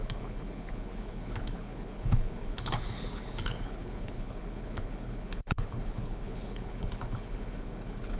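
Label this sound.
computer keyboard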